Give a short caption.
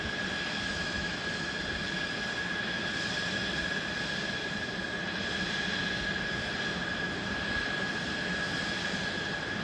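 Mitsubishi F-2 fighter's F110 turbofan engine idling on the ground after start: a steady high whine over an even rushing hum.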